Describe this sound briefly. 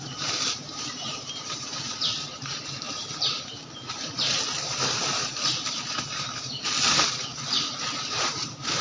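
Branches and leaves rustling in irregular bursts as a wild honeybee comb is smoked and worked in a tree, with many short high bird chirps throughout.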